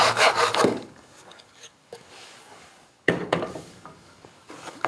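Hand back saw cutting through a small piece of wood in quick, even strokes, stopping about a second in as the offcut is sawn through. A few sharp wooden knocks follow, around the middle and near the end.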